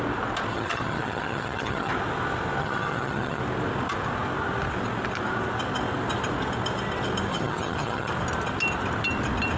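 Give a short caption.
Ratchet wrench clicking in short, scattered runs as the bolts on a Kubota Bultra B16 tractor's front axle housing are tightened, over steady background noise.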